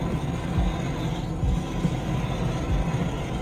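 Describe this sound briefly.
Gas blowtorch flame burning steadily, a rushing noise with a low fluttering rumble, as it heats and shrinks heat-shrink sleeves on a high-voltage cable termination.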